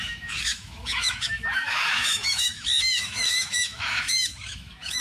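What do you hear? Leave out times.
A large flock of sun conures calling together, many high-pitched calls overlapping without a break and swelling and ebbing in loudness.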